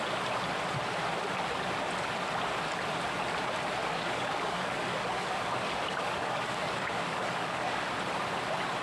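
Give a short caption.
Shallow stream flowing over rocks: a steady rush of running water.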